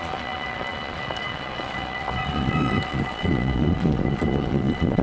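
Dutch level-crossing bells ringing steadily as the crossing clears, with a low rumble that swells about halfway through.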